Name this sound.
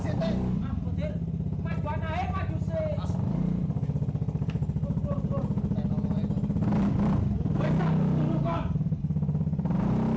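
scooter engine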